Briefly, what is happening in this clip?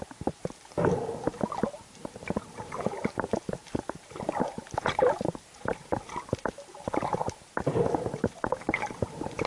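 Muffled underwater sound through an action camera's waterproof housing.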